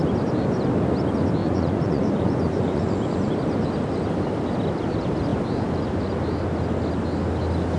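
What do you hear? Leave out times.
Pacific surf breaking along a wide sand beach.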